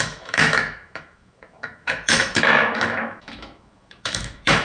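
Plastic parts of a Mouse Trap board-game contraption clacking and knocking as it is worked by hand, in irregular sharp clacks, some in quick clattering runs. This is a Rube Goldberg–style machine failing to run through and being tried again.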